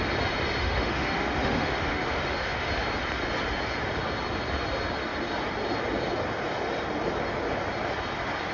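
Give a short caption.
Boeing 747-400ERF freighter's four jet engines running at taxi power as the aircraft rolls slowly past: a steady rushing noise with a faint high whine.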